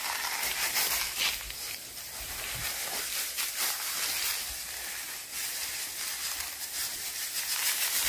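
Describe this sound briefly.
Granular chemical fertilizer poured from a plastic sack into a plastic bucket.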